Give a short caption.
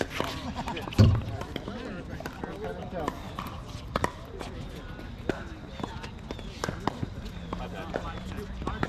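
Pickleball paddles hitting a plastic ball: sharp, irregular pops from this court and the neighbouring courts.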